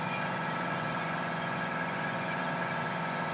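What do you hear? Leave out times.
Desktop diode laser engraver running as it burns a pattern into wood.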